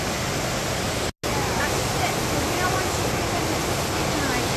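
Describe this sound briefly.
Mountain creek rushing and cascading over boulders, a steady loud rush of water.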